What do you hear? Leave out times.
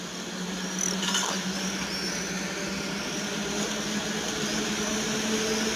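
EP07 electric locomotive approaching along the track, a steady low hum that grows gradually louder as it nears.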